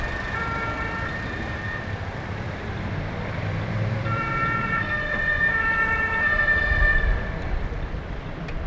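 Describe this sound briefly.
German two-tone emergency vehicle sirens (Martinshorn) alternating between two pitches as a fire engine drives past, with its diesel engine rumbling underneath. The siren fades.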